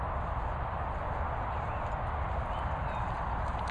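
Wind buffeting the microphone as a flickering low rumble over a steady outdoor hiss, with a faint click near the end.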